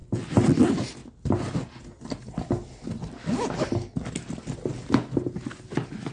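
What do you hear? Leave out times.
A Husky nylon tool bag and its shoulder strap being handled: fabric rustling and scraping, with irregular knocks and clicks from the strap's clip and the bag against the table.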